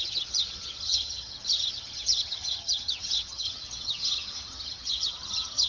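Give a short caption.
A dense, steady chorus of rapid high-pitched chirps from small animals in an evening garden.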